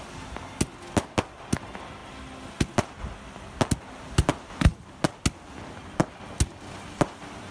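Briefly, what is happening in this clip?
Fireworks display.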